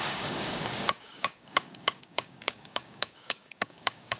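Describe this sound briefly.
Large fixed-blade knife chopping into a piece of wood.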